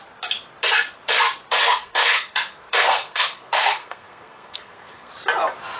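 Nail point being filed back and forth on a nail file to sharpen it: about ten quick scraping strokes over four seconds. A single short click near the end.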